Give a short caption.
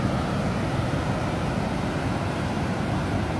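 Rushing water of a man-made waterfall: the Bronx River pouring over a low stone dam in a steady churning roar.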